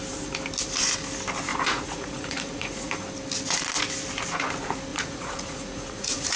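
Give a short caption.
Glossy comic-book pages being turned and pressed flat by hand: irregular papery rustles and crackles, over a steady faint hum.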